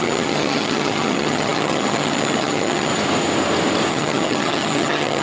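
Road-milling machine grinding off the asphalt road surface, with heavy diesel engines running, as one steady, dense, rattling noise. A single sharp knock comes about four and a half seconds in.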